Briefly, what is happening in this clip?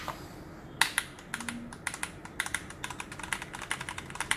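Leopold FC660M mechanical keyboard with Cherry MX Brown switches being typed on: rapid runs of key presses in flurries.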